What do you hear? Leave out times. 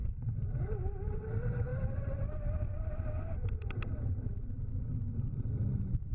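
Conway E-Rider electric mountain bike being ridden: a heavy low rumble of riding noise on the bike-mounted microphone, full of clicks and rattles from jolts over steps and pavement.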